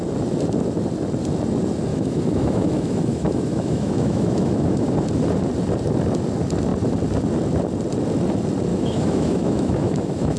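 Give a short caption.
Steady wind rumble on the microphone and running noise of a motorcycle ridden at a steady cruise.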